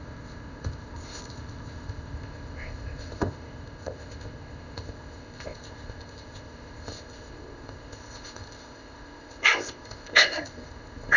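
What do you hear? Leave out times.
Two small dogs play-fighting on a hard floor.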